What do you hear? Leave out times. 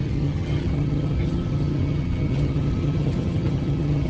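LiAZ-5292 city bus heard from inside the passenger cabin.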